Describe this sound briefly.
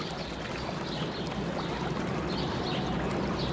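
A steady rushing noise like running water.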